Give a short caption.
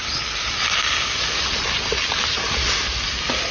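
Sliced onions and carrots frying in oil in a pan over a charcoal grill: a faint, steady sizzle.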